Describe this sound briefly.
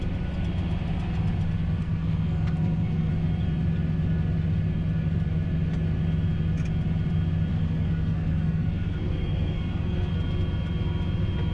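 John Deere 8330 tractor's six-cylinder diesel running steadily under load while pulling a seed drill, heard inside the cab as an even drone with a faint steady whine above it.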